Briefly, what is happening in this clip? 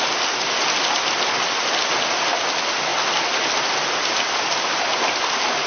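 Steady rain falling, a dense patter of many small drops that keeps an even level throughout.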